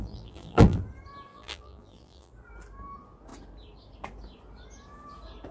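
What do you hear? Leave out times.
Birds chirping and calling throughout.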